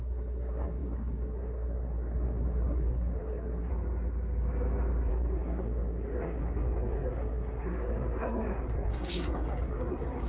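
A steady low rumble of background noise. Near the end comes a burst of rustling and light clicks as a window curtain is handled.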